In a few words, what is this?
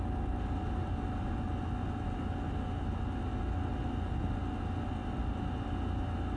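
laptop keyboard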